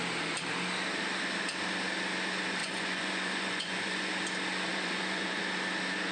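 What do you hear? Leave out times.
A machine's motor running with a steady, loud hum.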